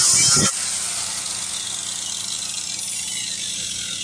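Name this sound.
angle grinder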